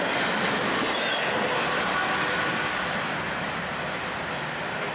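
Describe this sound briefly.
Freight train cars rolling past on the rails: a steady wheel-on-rail rumble.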